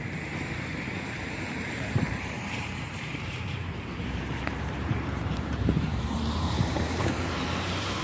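Wind buffeting a phone's microphone: a steady rumbling hiss with a few faint knocks.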